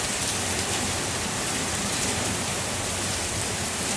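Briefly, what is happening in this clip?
Heavy rain falling steadily: an even, unbroken hiss with scattered patter of drops.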